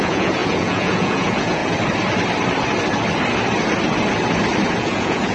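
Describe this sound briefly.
Ship's engine room machinery running, a steady, unbroken mechanical noise with no knocks or pauses.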